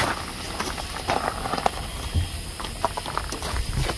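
Footsteps and handling noise as the phone is moved around the truck: scattered soft clicks and rustles.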